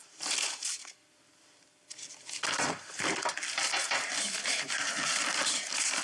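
Rummaging through a handbag: leather and contents rustling and crinkling, with small objects knocked and set down on a desk. The rustling stops briefly after about a second, then comes back thicker and runs on.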